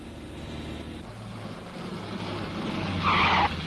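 Car engine running steadily during a chase, with a short tyre squeal about three seconds in, the loudest moment.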